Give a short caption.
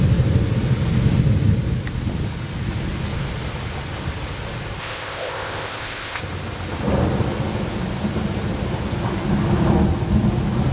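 Thunderstorm: steady heavy rain hiss with rolling thunder.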